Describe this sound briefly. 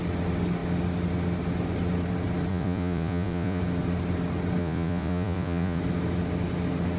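Piston engine and propeller of a single-engine high-wing light airplane in flight, heard inside the cabin as a loud, steady drone.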